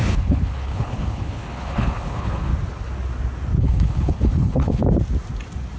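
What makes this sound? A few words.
wind noise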